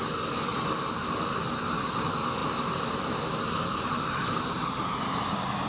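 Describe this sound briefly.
Gas burner running steadily, its large flame rushing against a test panel in a loud, continuous noise.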